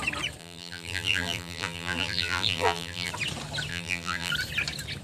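A flock of young Thai native chickens feeding from a pan, with many short calls overlapping all the way through.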